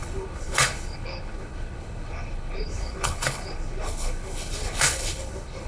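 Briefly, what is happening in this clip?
Kitchen knife cutting down through a red onion and knocking on the chopping board: three sharp knocks spaced unevenly, with a few fainter taps between.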